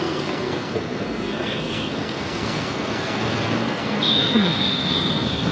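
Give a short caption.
Busy city street traffic: a steady mix of engines and tyres.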